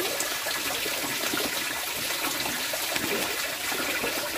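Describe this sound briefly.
Water splashing and trickling in a plastic basin as a plucked chicken is rinsed by hand.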